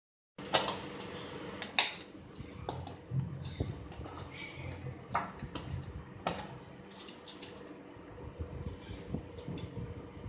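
Hands kneading soft palm-fruit dough on a steel plate and pinching it into pieces: irregular sticky slaps, taps and clicks of dough and fingers against the metal, over a faint steady hum.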